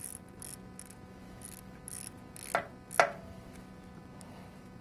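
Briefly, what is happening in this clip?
Scattered light clicks, taps and scrapes of hand tools and small engine parts being handled.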